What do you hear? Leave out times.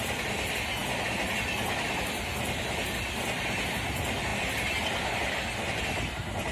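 Coaches of a superfast express passing close at speed: a loud, steady rush of wheels on rail with clicking over the rail joints.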